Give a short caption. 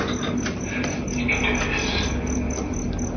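Metal spoon clinking and scraping in a metal bowl a few times, quietly.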